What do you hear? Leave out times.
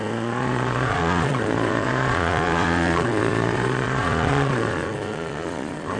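Yamaha MT-07's 689 cc parallel-twin engine under way, with the rider's seat close to the engine. The revs rise and fall over and over, climbing in pitch under acceleration and dropping back as the throttle is eased between bends.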